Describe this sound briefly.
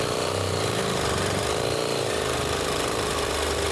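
Compact reciprocating saw running steadily as its blade cuts through a steel rotisserie spit rod clamped in a bench vise.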